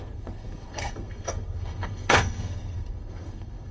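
A few light knocks and clinks as the immersion blender is lifted out of the enamelled pot, the loudest a little past two seconds in. Under them runs a low steady rumble from a passing train.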